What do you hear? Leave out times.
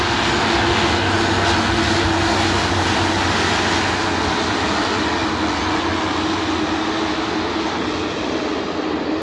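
Beechcraft King Air twin-turboprop engines running as the aircraft rolls along the runway.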